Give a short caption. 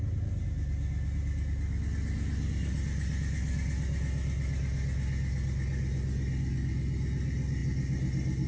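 LS-swapped V8 in an OBS Chevrolet pickup idling steadily through a temporary exhaust with a muffler: still not quiet, but a lot more tolerable.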